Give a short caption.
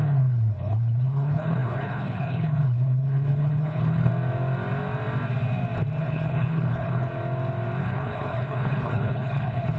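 Lotus Elise race car's four-cylinder engine heard from the cockpit: idling steadily.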